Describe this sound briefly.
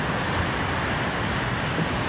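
Surf washing onto a sandy beach.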